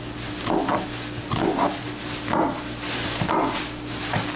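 Kitchen knife cutting through a peeled onion and striking a wooden cutting board, about one cut a second.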